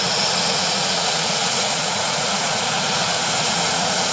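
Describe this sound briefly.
Westland Sea King's twin Rolls-Royce Gnome turboshaft engines running on the ground with the rotors turning: a loud, steady turbine rush with a thin high whine that slowly creeps up in pitch.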